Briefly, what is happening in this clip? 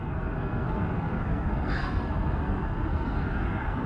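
Steady low rumble of distant airliner jet engines across an airfield.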